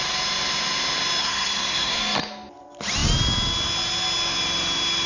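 Cordless drill spinning an abrasive sanding ball against an aluminum bar to clean it before welding, its motor giving a steady whine. It stops about two and a half seconds in, then spins back up half a second later with a rising whine and runs on.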